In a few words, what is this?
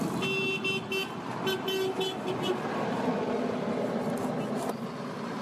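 traffic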